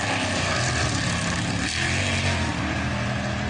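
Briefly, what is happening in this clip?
Mega mud truck engines running hard through a mud racing course, their pitch climbing and falling with the throttle.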